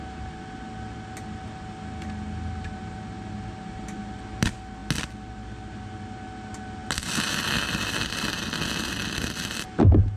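Flux-core MIG welder arc crackling steadily for about three seconds, welding a nut onto a broken-off bolt to extract it. A steady hum and two sharp clicks come before it, and a loud thump follows right after.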